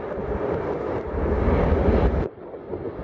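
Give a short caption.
Jet engine noise from a landing Boeing 737-800's CFM56 engines, a steady rushing rumble, overlaid by heavy wind buffeting on the microphone.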